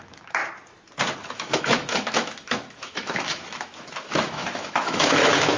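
Footsteps crunching over broken plaster and rubble: a rapid, irregular crackle of small cracks and scrapes, sparse at first, denser from about a second in and loudest near the end.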